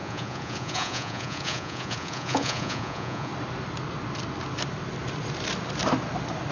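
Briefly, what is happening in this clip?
Scattered light clicks and clinks of bamboo skewers and metal against stainless steel trays and bowls as grilled skewers are handled and bagged, over a steady low hum.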